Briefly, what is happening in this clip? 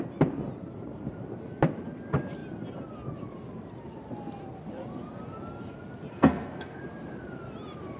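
Distant fireworks going off.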